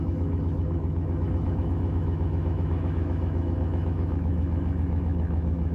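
2013 Chevrolet Silverado's V8 idling with a stage 2 BTR cam, through a freshly installed muffler and a cat-deleted exhaust. It makes a steady, deep exhaust note at the tailpipe with a pulsing low end, and no revving.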